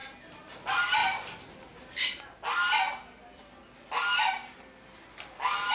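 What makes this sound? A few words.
goose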